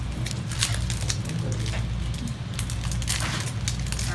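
Foil booster pack wrapper crinkling and rustling in short irregular bursts as a pack is pulled from a Yu-Gi-Oh booster box and handled.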